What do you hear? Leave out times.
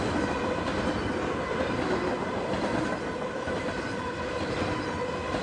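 Leslie RS3L three-chime air horn on a Norfolk Southern locomotive.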